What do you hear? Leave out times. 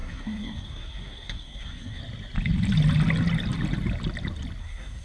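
Scuba diver breathing underwater through an open-circuit regulator.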